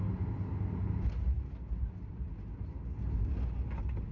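Cabin noise of a Boeing 737-800 rolling on the ground: a steady low rumble of engines and wheels on the pavement, with short light knocks about a second in and near the end.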